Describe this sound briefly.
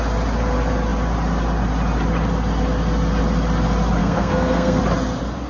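Diesel engines of a JCB 3DX backhoe loader and a JCB tracked excavator running under load while digging and moving soil.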